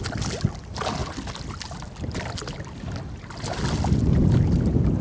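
Hooked walleye thrashing and splashing at the water's surface beside a boat as it is played in, several splashes in a row. Wind rumbles on the microphone underneath.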